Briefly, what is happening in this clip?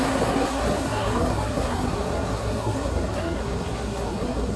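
Low, steady engine drone of a motor cruiser passing close by on the river, with its wash on the water.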